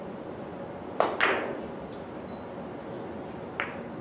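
Three-cushion carom billiards shot: two sharp clicks about a quarter-second apart, the cue tip striking the cue ball and then the cue ball striking another ball, the second the loudest with a short ring. Faint knocks follow as the balls run around the cushions, and one more ball click comes near the end.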